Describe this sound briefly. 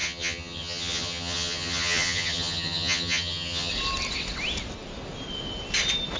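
Forest ambience: scattered short bird chirps over a steady high insect trill and background hiss, with occasional sharp clicks.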